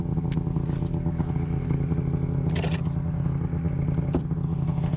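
Arctic Cat snowmobile engine running at a steady speed while riding. A few short knocks and a brief scrape, about three seconds in, come from the towed gear sled.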